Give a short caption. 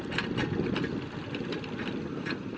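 Tracked excavator's diesel engine running steadily as the machine moves over dirt, with irregular sharp metallic clanks scattered through it.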